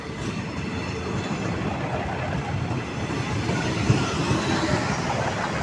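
State Railway of Thailand diesel railcar train running past close along the platform, its engine and wheels getting louder as the cars go by. A sharp clank about three and a half seconds in.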